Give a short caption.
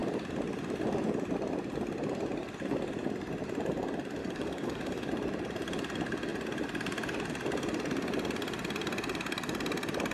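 Small long-tail boat engine running steadily under load, driving the propeller shaft through the water.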